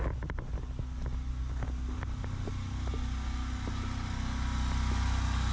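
DuroMax XP4850EH portable generator's single-cylinder engine running steadily on propane, getting a little louder near the end. A few light clicks sound over it in the first couple of seconds.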